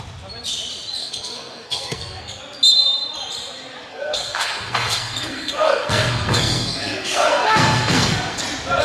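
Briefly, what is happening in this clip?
Basketball game in a gym hall: a ball bouncing on the hardwood court, brief sneaker squeaks and players' voices.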